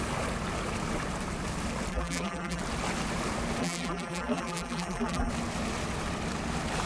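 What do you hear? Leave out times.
Ships' diesel engines humming steadily: the departing container ship and its escorting tugboats.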